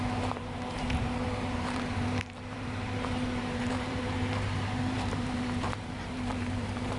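A steady, low engine hum with a constant pitch, over a faint hiss. About two seconds in there is a sharp click and the level dips briefly.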